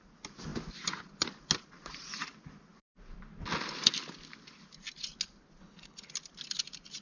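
A backpacking dome tent being taken down: nylon tent fabric rustling and crinkling while the tent poles are pulled free, with a string of sharp clicks and clacks.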